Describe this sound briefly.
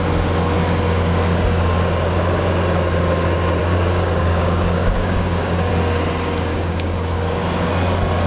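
Bobcat S650 skid steer's diesel engine running steadily under load as it pushes heavy, wet snow with a 120-inch Vernig low-profile snow pusher.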